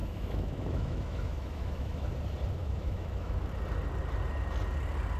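Wind buffeting the microphone of a camera on a moving bicycle: a steady, fluttering low rumble, with faint street traffic underneath.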